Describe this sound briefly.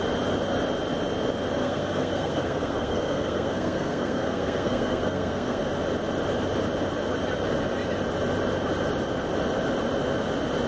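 Single-engine light aircraft's engine and propeller running steadily in flight: a constant loud drone with a thin high whine on top, unchanging throughout.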